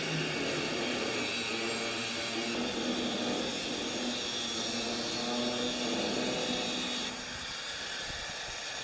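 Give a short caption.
A Milwaukee angle grinder grinding steel sheet metal on a car body, its motor whining steadily.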